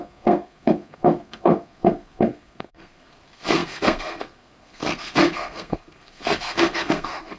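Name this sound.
knife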